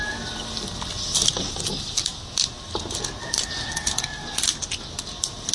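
Wooden spatula clicking and knocking against a wok while lifting and turning pancit bato noodles, about ten sharp taps starting one and a half seconds in, over a steady faint high hiss.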